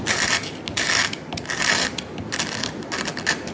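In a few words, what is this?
sanding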